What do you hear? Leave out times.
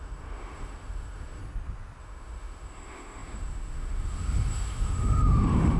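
Electric brushless motor of a small RC model plane (Bush Mule) whining in flight.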